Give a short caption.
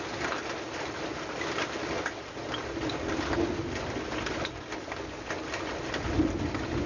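Steady rain falling on a metal roof and wet ground.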